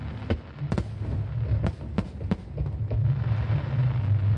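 Aerial fireworks shells bursting: a quick run of sharp bangs in the first half, over a continuous low rumble of further explosions that swells toward the end.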